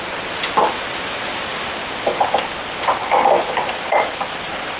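Light, irregular taps and ticks of hand wool combs as wool is loaded onto a steel-tined comb held in a wooden clamp-on pad: wood and tines knocking together, a few at first, then a busier run with the sharpest tap near the end.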